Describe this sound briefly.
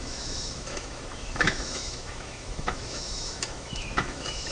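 Scattered sharp metal clicks and clinks of tools and parts being handled on a VW 020 manual transmission during reassembly.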